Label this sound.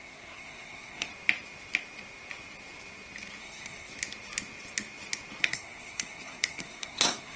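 screwdriver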